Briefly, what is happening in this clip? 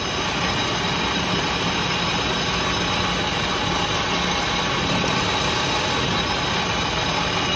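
Metal lathe running steadily while the cutting tool bores the dish into an aluminium piston crown: a continuous hum and whine from the machine with several held tones.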